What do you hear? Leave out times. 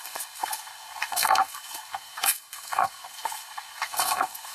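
Two .22 bullpup PCP air rifles fired shot after shot through a chronograph.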